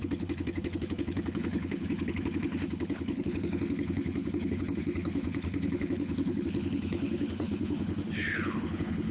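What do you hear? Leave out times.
A four-wheeler ATV engine runs steadily in the cold.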